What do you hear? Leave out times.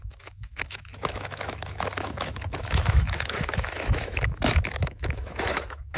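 MRE packaging crinkling and rustling in the hands as the entrée pouch is worked out of its green flameless-heater sleeve. The crackling is dense and irregular.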